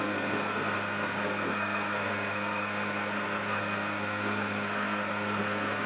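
Steady hiss with a low hum and a thin high whine, unchanging throughout: electrical noise in the onboard action camera's audio while the crashed quadcopter lies still with its motors stopped.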